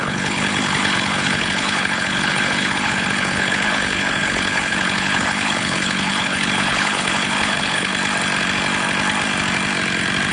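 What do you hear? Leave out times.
Stihl MS461 two-stroke chainsaw held at steady full throttle in a Granberg Alaskan chainsaw mill, ripping a slab along an ash log.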